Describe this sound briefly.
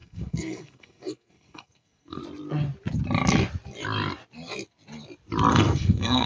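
Domestic pigs grunting and squealing in many short, closely spaced calls.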